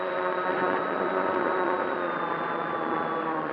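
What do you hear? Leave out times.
Volantex Ranger RC plane's brushless electric motor and propeller spinning up suddenly into a loud, steady whine. Its pitch rises and falls a few times with the throttle.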